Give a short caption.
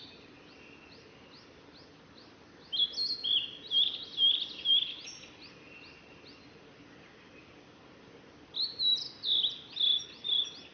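Male blue-and-white flycatcher singing.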